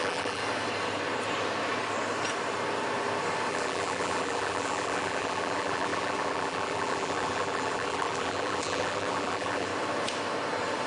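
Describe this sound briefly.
Lodge & Shipley 19-inch by 30-inch Power Turn tool room lathe running under power.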